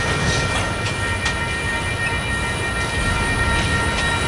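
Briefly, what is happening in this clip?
Freight cars rolling past, wheels clacking over rail joints, with a few steady high tones.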